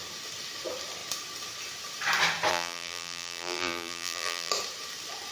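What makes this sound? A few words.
frying food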